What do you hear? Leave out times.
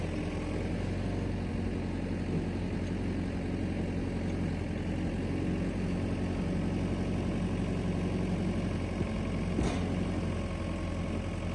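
Skid steer engine running while the machine drives up with a bucket load of oak blocks and raises the bucket over a truck bed.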